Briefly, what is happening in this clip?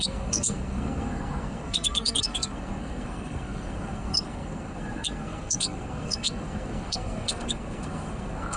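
Caged European goldfinch calling: short, sharp, high chirps, some single and some in quick clusters of three or four, scattered through, over a faint steady low background noise.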